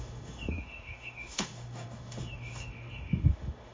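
A songbird singing three phrases of quick, repeated chirping notes, with a sharp click about one and a half seconds in and a dull thump of cardboard box flaps being handled about three and a half seconds in.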